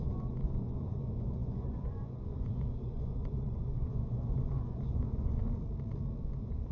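Car driving at steady speed, heard from inside the cabin: a continuous low rumble of engine and tyre noise on the road surface.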